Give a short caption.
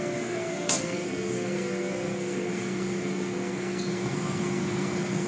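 Automatic car wash heard from inside the car: a steady hiss of water and foam spraying over the car and a steady hum from the wash machinery.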